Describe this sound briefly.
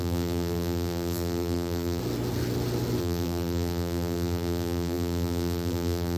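A steady mechanical hum with a low drone.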